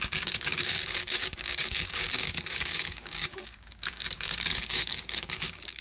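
Thin resin 3D-print supports snapping and crackling as a large resin print is pried and peeled off its dense support lattice. The sound is a fast, continuous run of fine cracks, with a brief lull about three seconds in. The maker finds it a very satisfying sound.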